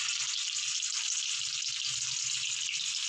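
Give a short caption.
Pieces of fish sizzling as they fry in hot mustard oil in a kadai.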